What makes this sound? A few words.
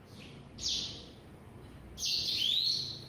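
bird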